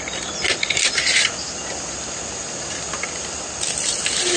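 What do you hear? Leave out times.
A steady high insect drone runs throughout.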